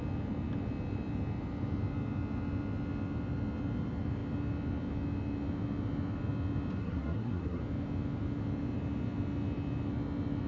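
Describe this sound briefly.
Airbus A321's CFM56 turbofan engines during the climb-out after takeoff, heard inside the cabin over the wing.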